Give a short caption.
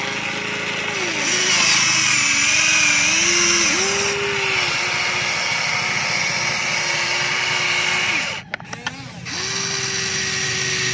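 Huina radio-controlled toy excavator's small electric motors whining in short runs that start and stop, some gliding up or down in pitch, as the arm and bucket move.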